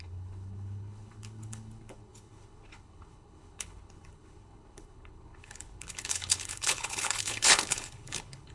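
Foil trading-card pack wrapper being torn open and crinkled, loudest from about six to eight and a half seconds in. Light clicks of cards and packs being handled come before it.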